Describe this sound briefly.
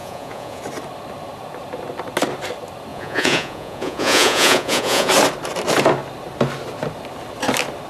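Unboxing a cardboard figure box.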